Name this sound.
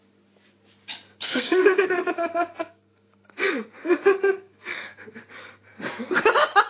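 laughter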